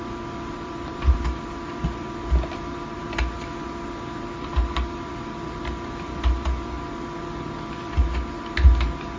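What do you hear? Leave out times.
Computer keyboard keys and mouse buttons being pressed at irregular intervals, each a short click with a soft thump, over a faint steady electrical hum.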